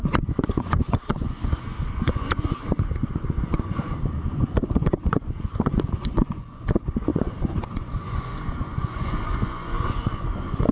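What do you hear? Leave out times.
Hero Xpulse 200 single-cylinder motorcycle engine running hard off-road, with constant knocks and clatter from the bike over rough ground.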